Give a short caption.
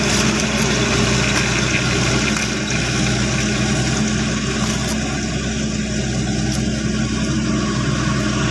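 Engine of a small tracked rice-paddy tractor running steadily as it works a flooded paddy field.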